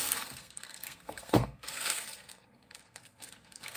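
Plastic poly mailer bag crinkling and rustling as it is handled and opened, with one sharp thud about one and a half seconds in.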